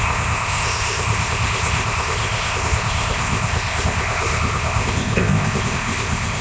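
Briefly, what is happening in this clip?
Hino tronton truck's diesel engine idling steadily.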